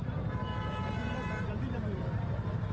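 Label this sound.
vehicle horn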